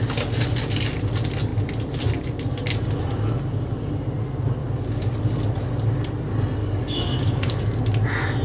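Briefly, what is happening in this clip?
Maggi noodles cooking in a pan on the stove, giving off small irregular crackles and ticks over a steady low hum.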